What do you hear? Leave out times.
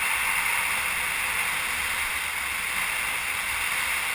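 A steady, unbroken rushing noise at an even level.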